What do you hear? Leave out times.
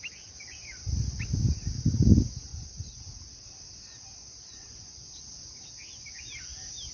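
Outdoor nest-side ambience.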